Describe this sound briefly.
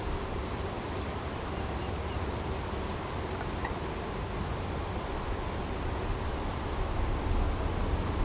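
Steady high-pitched trill of crickets with a faint hum of honeybees around an open beehive. A few knocks of wooden hive parts being handled and set down.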